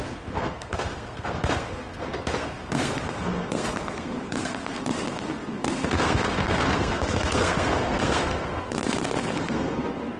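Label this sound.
fireworks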